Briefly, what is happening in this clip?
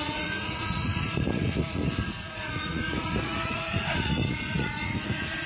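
TSA Infusion 600N nitro model helicopter flying.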